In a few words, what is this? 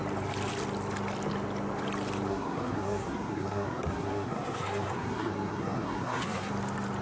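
canoe paddle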